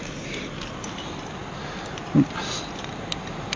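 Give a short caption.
Steady outdoor background noise of wind, creek and road traffic, with a few light metallic clinks of climbing gear (cams and carabiners on the harness).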